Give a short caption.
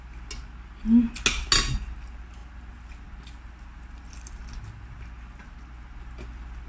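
Cutlery clinking against ceramic dishes during a meal.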